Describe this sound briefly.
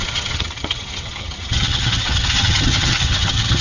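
Metal baking tray clinking and scraping, and a wood fire crackling with many sharp snaps.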